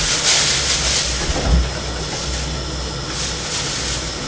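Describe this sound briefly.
Steady hiss of a gas burner under a pot of boiling eggs, with a couple of soft knocks as bagged food is put into a fridge.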